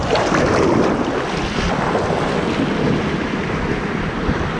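Shallow seawater splashing and sloshing around a hand as it lets a fish go, busiest in the first second, then a steady wash of water. Wind buffets the microphone underneath.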